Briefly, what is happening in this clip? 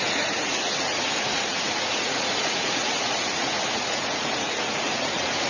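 Waterfall pouring, a steady rush of falling water.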